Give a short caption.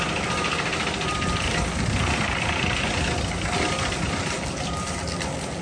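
Bobcat compact track loader running hard as its Angry Chipmunk disc mulcher head chews through brush and saplings.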